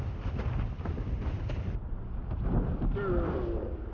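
Wind buffeting the microphone of a boom-mounted camera on a planing windsurf board, mixed with water spray crackling against it. The sound turns duller about halfway through, and a brief wavering tone comes in about three seconds in.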